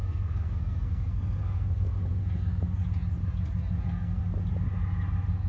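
Steady low drone of a ferry's engines heard from the open deck, with faint voices in the background.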